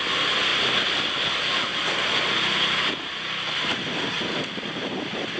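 A small motorbike engine running close by in a narrow alley. Its steady noise drops away about two and a half seconds in.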